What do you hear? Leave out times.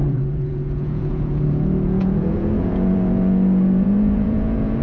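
VW Golf GTI TCR's turbocharged 2.0-litre four-cylinder engine working hard on track, heard from inside the car.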